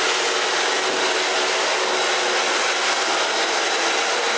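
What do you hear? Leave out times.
LECAN R-43M wet floor scrubber running steadily: its suction motor and twin rotating brushes scrub and vacuum up spilled coffee, giving an even motor hum with a steady whine.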